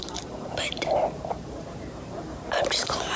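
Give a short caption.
A girl whispering close to the phone's microphone in short breathy bursts with pauses, with scattered sharp clicks.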